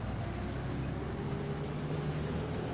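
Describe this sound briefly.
Tour bus engines running as buses drive past one after another in a convoy: a steady low engine hum over road noise.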